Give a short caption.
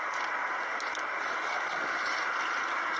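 Hamburger vending machine being worked: scattered sharp clicks and a rattle as its selection button is pressed and the mechanism operates. A steady outdoor background noise runs underneath.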